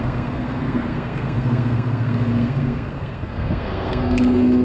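Road traffic: a car's engine running as it drives by on the road alongside, growing louder about four seconds in as it comes closer.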